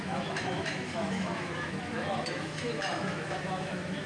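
Restaurant dining-room noise: a babble of voices with a few sharp clinks of dishes and cutlery over a steady low hum.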